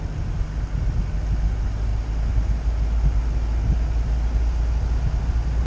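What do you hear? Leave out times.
Steady low rumble of a vehicle driving on a paved road, with wind buffeting the microphone of a camera mounted outside the vehicle.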